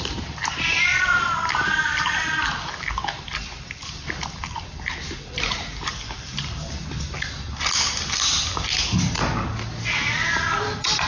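Close-up eating sounds of a man chewing and sucking on cooked chicken feet: wet mouth clicks and smacking, with a few sharp crunches of bone and cartilage from about seven and a half seconds in and again near the end. A faint wavering high sound comes twice in the background.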